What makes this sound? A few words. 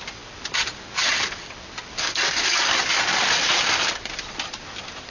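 belt sander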